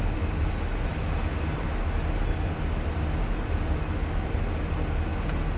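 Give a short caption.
Diesel locomotive engines running with a steady low rumble as a light-engine consist of XR, X and G class diesel locomotives moves slowly through the yard.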